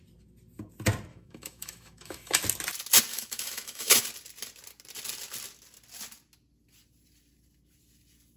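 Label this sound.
water tap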